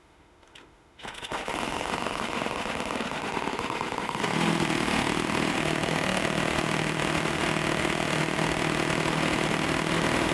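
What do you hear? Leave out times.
A YS F-120 four-stroke glow model-aircraft engine swinging a 15x8 propeller on a test stand.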